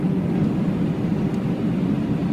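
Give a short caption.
Airbus A321 cabin noise while rolling along the runway after landing: a steady low rumble of the engines and the wheels on the snowy runway, heard from a window seat over the wing.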